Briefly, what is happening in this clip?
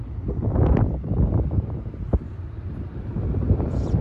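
Kubota U55-4 mini excavator's diesel engine running, with repeated clanks and knocks of steel on steel as the machine moves on the steel bed of a flatbed truck.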